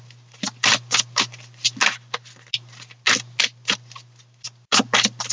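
A tarot deck being shuffled by hand: a run of quick, sharp card flicks, several a second and irregular, with a brief pause about four and a half seconds in.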